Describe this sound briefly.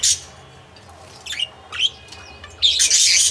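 Budgerigars chirping and squawking, a steady stream of short calls.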